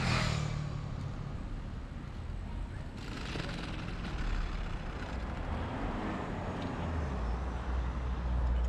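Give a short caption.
Street traffic heard from a moving bicycle.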